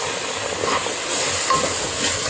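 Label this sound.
sizzling pan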